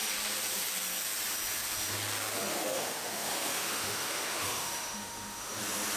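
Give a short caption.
Pressure washer running, its wand blasting a jet of water onto paving and wire mesh: a steady loud hiss of spray over a low motor hum.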